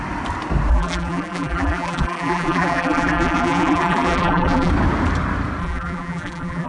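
A car passing, its tyre and engine noise swelling to a peak about halfway through and then fading away.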